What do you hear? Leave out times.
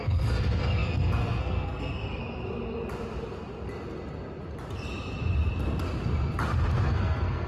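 Badminton play on indoor court mats: sharp racket strikes on the shuttlecock, dull thuds of players' feet landing and lunging, and short high shoe squeaks, with more play from neighbouring courts mixed in.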